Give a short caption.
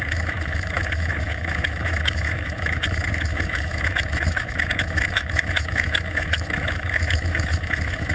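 Wind and road noise from a moving bicycle, picked up by a bike-mounted GoPro camera: a steady low rumble.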